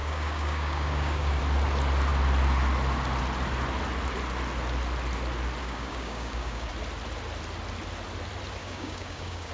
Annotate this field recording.
A little water stream running down close by Dunmurry Industrial State